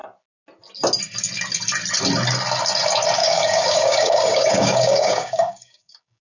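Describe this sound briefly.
Water dispenser running.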